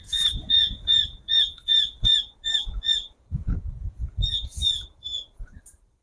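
A bird calling a fast series of short, slightly falling squawking notes, about two and a half a second, breaking off and then giving three more about four and a half seconds in. Low thuds and rustling of footsteps on grass sound underneath.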